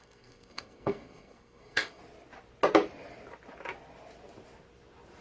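About half a dozen sharp clicks and clacks from hand work with paper patches: scissors snipping paper strips, and a plastic tub of cast lead bullets being handled.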